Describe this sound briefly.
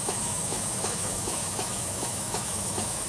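Automatic 0603 inductor testing and packaging machine running.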